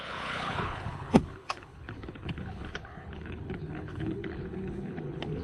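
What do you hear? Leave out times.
Road noise of a moving vehicle heard from on board.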